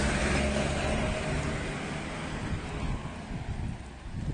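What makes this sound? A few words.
car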